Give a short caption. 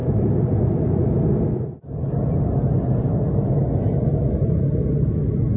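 Steady rumble of airliner cabin noise in cruise aboard an Airbus A330-300, the engines and airflow heard from inside the cabin.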